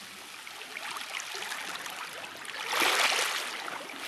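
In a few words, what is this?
waves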